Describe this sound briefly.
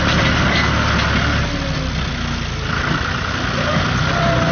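John Deere tractor's diesel engine running under load as it drags a disc harrow over rough ground, its pitch shifting now and then, with a few sharp knocks.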